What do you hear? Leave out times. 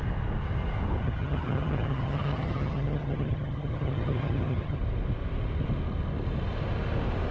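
Riding a motorbike: a steady low rumble of engine, road and wind noise on the camera's microphone.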